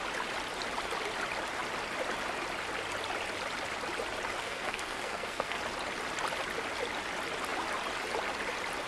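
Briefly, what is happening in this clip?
Mountain river flowing, a steady, even rush of water.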